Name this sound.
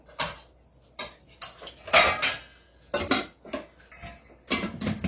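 dishes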